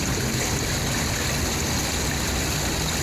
Sound effects > Natural elements and explosions
A river and small falls. Looped. Recorded at Bass Pro Shops.